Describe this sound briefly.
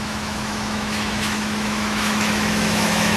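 An aircraft passing overhead.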